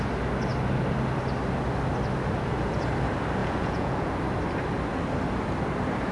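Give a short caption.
DR1A diesel multiple unit moving away.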